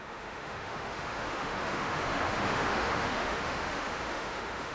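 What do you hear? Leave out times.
Rushing noise of ocean surf.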